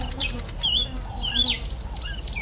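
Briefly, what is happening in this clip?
African bush ambience.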